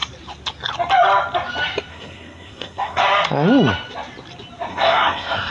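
Chickens clucking in short calls, with one longer call, likely a crow, a little after two and a half seconds in.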